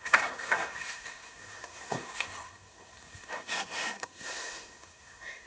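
Paper book pages being turned and handled, a few soft rustles and light taps spread over several seconds, with a faint low hum beneath.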